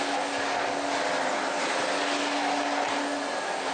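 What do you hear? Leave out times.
A 1988–89 Miele Silverstar S280i 1200 W canister vacuum cleaner running while its floor nozzle is pushed back and forth over a woven rug. There is a steady motor whine over a rushing airflow hiss.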